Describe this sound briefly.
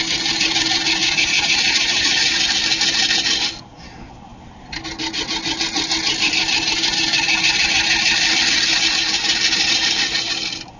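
Large scraper cutting the face of a spinning maple disc on a wood lathe.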